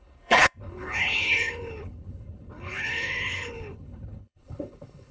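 A short sharp click, then a house cat meowing twice: two long drawn-out meows, each rising and then falling in pitch.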